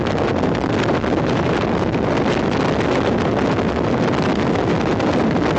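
Storm-force wind buffeting the microphone: a loud, continuous rush with constant irregular buffets.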